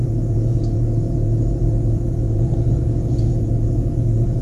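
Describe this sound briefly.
Steady low hum inside a car, holding a few even tones.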